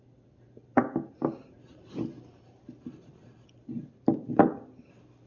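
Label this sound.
toy figure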